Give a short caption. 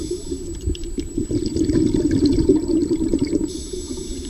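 Scuba diver breathing through a regulator underwater: a hiss on each inhale.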